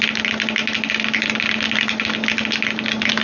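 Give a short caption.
Fast, continuous typing on a custom mechanical keyboard: Gateron KS3 switches in a carbon fiber plate, a fully foamed case and GMK doubleshot ABS keycaps.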